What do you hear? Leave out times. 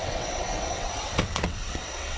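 Heat gun running, a steady rushing blow of hot air used to heat the tablet's parts.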